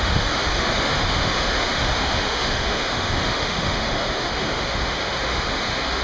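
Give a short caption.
Small waves breaking and washing up on a sandy beach: a steady rush of surf, with a low rumble of wind on the microphone.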